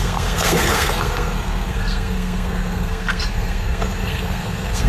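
Fiat Strada's 1.3 Firefly four-cylinder engine running steadily at low revs as the pickup creeps down a dirt slope, with a louder low rumble near the end.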